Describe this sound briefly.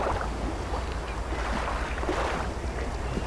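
Sea water washing against a rocky shore in a few soft swells, over a steady low rumble of wind.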